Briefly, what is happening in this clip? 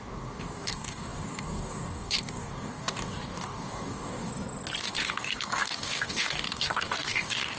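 Hands working through the wet flesh of a giant freshwater mussel, with scattered light clicks of pearls knocking against each other and the shell.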